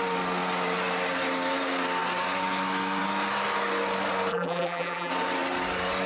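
Dirt Devil Endura Max bagless upright vacuum cleaner running on carpet. Its motor gives a steady, loud hum over a rush of air, and the pitch shifts slightly up and down as the machine is worked.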